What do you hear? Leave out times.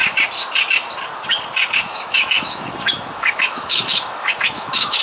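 Oriental reed warbler singing.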